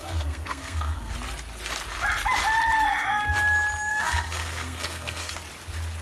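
A rooster crows once, starting about two seconds in and holding for about two seconds.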